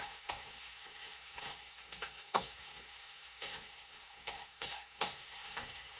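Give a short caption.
Garlic and onion frying in cooking oil in a wok, a steady sizzle, with a metal spatula scraping and clicking against the pan as they are stirred toward browning.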